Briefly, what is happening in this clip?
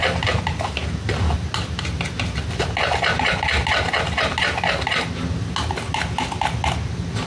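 Metal palette knife scraping and tapping against a plastic paint palette while mixing acrylic paint, in several bursts of rapid clicking strokes with quieter pauses between.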